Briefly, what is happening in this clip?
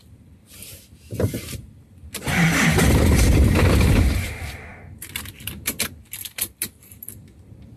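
Ignition keys rattling.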